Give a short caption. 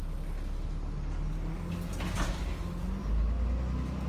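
Alexander Dennis Enviro400 double-decker bus engine and running gear, a steady low rumble heard from inside the lower deck.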